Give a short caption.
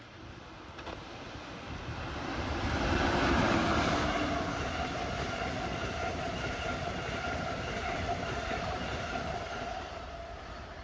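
Amtrak electric passenger train passing at speed.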